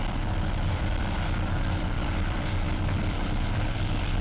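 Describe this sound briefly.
Diesel engine of a John Deere crawler dozer running loud and steady as the machine works the soil, with a few sharp clanks along the way.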